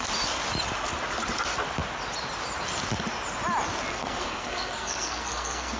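A dog gives a few short, high yelps during disc play, the clearest about three and a half seconds in, amid scattered light clicks and taps.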